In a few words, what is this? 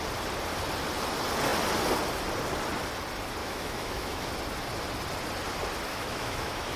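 ocean waves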